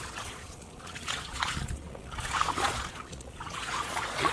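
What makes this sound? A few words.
wading footsteps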